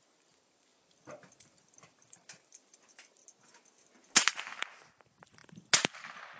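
Two sharp cracks of a Savage Cub .22 bolt-action rifle firing, about a second and a half apart, the first trailing a brief echo.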